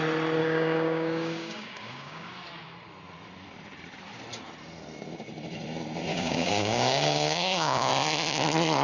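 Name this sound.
rally car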